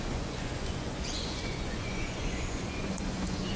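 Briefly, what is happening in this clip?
Birds singing in woodland, short chirps and warbles scattered throughout, over a steady low background noise.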